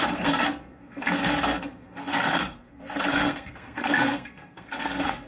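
Engine hoist being worked as the engine goes into the car: rasping mechanical strokes, about one a second, each lasting about half a second.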